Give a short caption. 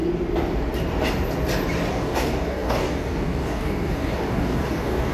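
New York City subway train running on the tracks: a steady rumble with the wheels clicking over rail joints at irregular intervals.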